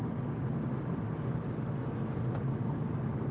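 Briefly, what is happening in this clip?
Steady road and engine noise of a car cruising at motorway speed, heard from inside the cabin.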